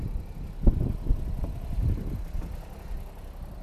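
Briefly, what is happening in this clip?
John Deere 2210 compact tractor's three-cylinder diesel engine running steadily.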